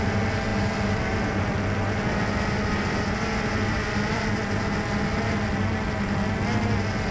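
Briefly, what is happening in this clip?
DJI Phantom 2 quadcopter's four electric motors and propellers buzzing steadily in flight, heard close up from the camera mounted on the drone; the pitch wavers slightly as it manoeuvres.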